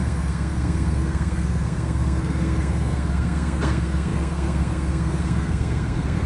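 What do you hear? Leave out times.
A vehicle engine idling steadily with a low hum. Over it come a few sharp, separate clicks and taps as a long-reach lockout tool works inside a truck door that is wedged open with an air bag.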